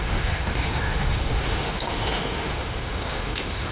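Soft scraping and a few faint ticks of dry soil and clods being moved while a small hole is dug out with a hand cultivator and by hand.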